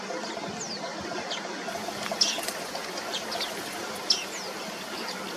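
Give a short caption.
Bearded tits (bearded reedlings) calling in the reeds: faint, short, high-pitched call notes, mostly falling in pitch, scattered irregularly.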